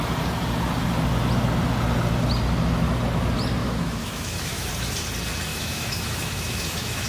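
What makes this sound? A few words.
bus engine, rain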